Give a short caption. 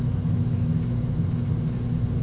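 Steady low electrical or mechanical room hum.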